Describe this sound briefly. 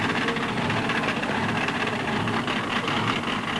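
Drag-racing car engine running loud at high revs.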